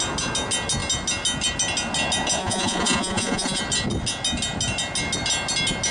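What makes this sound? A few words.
crossing bell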